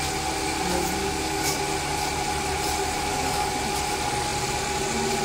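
Steady hum of an evaporative room air cooler's fan motor running, with a constant whine over it.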